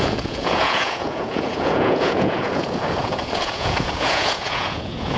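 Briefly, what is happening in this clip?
Wind rushing over the microphone of a handheld camera carried on a downhill ski run, mixed with the hiss and scrape of skis on snow.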